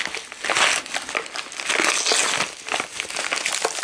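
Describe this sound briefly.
Plastic postal mailer bag being cut with a small knife and pulled open, its taped plastic crinkling and rustling in repeated bursts.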